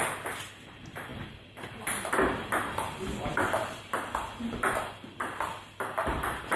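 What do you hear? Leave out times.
Table tennis rallies at two tables: the ball clicking off bats and table tops in quick, irregular strokes, with a few short pauses between points.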